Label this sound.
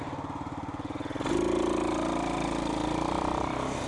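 engine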